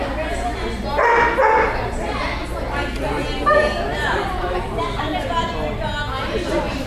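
A dog barks twice in quick succession about one and a half seconds in, over steady background chatter of people.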